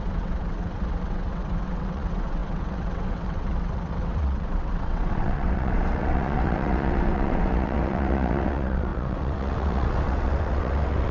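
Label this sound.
car engine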